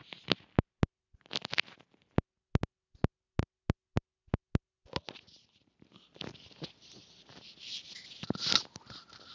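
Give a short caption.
Close-up ASMR handling sounds: a string of sharp taps and clicks.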